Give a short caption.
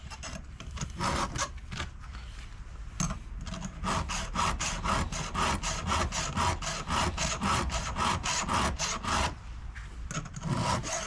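Hand round file rasping across the cutters of a chainsaw chain in repeated strokes, sharpening teeth that have gone rounded.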